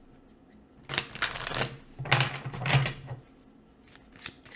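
Tarot deck shuffled by hand: two bursts of rapid card rattle, about a second in and again around two to three seconds, then lighter repeated clicks near the end.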